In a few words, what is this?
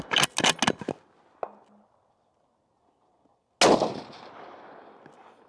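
rifle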